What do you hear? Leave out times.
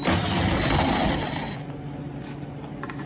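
Cordless 1/4-inch impact driver running in several short bursts, backing out 10 mm bolts, with clicks in between and a steady low hum underneath.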